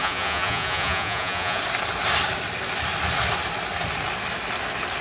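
Bean thread noodles, prawns and vegetables sizzling in a hot wok as they are tossed with a spatula and chopsticks, the sizzle swelling a few times as the food turns over, above a steady low rumble.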